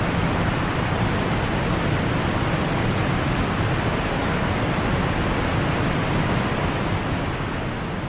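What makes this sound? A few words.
rushing noise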